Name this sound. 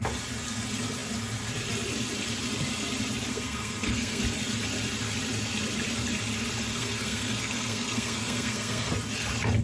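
water tap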